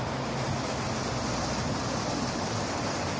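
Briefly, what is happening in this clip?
Fountain jets splashing into a pool: a steady rush of falling water.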